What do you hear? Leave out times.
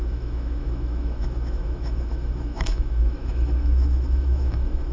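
Fountain pen nib scratching faintly on notebook paper as words are handwritten.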